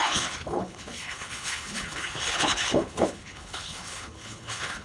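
Sheets of patterned scrapbook paper being lifted, turned and laid down on a wooden table: soft rustling and sliding of paper, with a few brief louder handling sounds.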